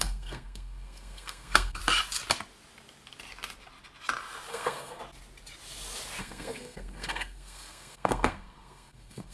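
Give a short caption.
Stiff clear plastic blister packaging of a new solid-state drive being pried open and pulled apart.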